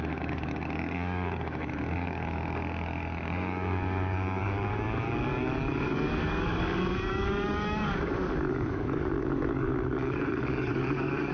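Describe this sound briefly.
Racing kart engine running at low, fairly steady revs with small rises and dips.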